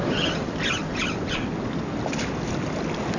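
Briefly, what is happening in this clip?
Ocean surf washing steadily, with wind rumbling on the microphone.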